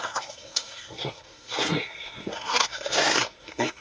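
Paper rustling and crinkling in several short bursts as stiff, collaged art-journal pages are handled and turned.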